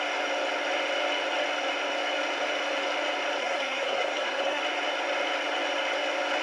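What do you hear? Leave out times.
Indexable end mill with APMT 1003 carbide inserts milling a metal block at 1600 RPM, 1 mm deep.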